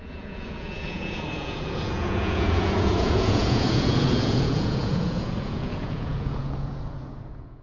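A rushing, engine-like noise like an aircraft passing: it starts suddenly, builds to a peak about four seconds in, then fades and cuts off at the end.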